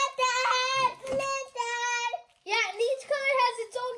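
A child singing a wordless tune in high, held notes, with a brief break about two and a half seconds in.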